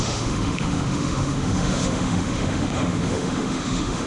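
Outdoor crowd ambience: a steady low rumble with faint, distant voices of passers-by.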